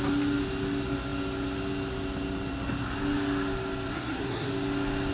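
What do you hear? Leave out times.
Diesel engine of a Volvo tracked excavator running at a steady pitch under working load as it moves its bucket, its tone shifting slightly now and then.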